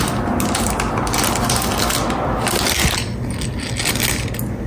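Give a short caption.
Hands handling packing.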